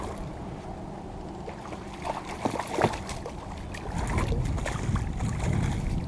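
A hooked crappie splashing at the surface as it is brought to the boat and scooped with a landing net, with a few sharp splashes about one and a half to two and a half seconds in. Wind rumbles on the microphone throughout.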